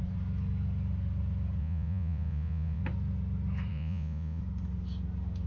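Lamborghini Aventador LP 700-4's V12 with factory sport exhaust idling, a low, steady and even engine note with no revs. A single short click about three seconds in.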